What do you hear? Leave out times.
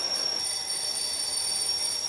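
Metalworking machines, including a lathe, running with a steady high-pitched whine.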